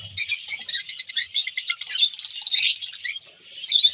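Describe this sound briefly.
A flock of peach-faced lovebirds, mostly lutino, chattering with a dense stream of rapid, high-pitched chirps, broken by a few brief pauses.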